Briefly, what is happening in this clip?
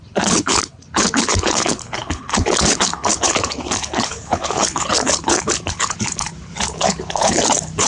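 Long-tailed macaque biting and chewing a piece of fruit close to the microphone.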